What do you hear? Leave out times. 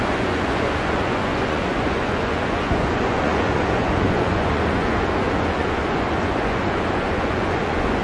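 Ocean surf breaking, heard as a steady, even rush of noise, with some wind on the microphone.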